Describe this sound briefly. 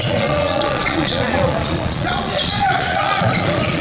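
Basketball game sounds in a large gym: the ball bouncing on the court amid many overlapping voices of players and spectators calling out.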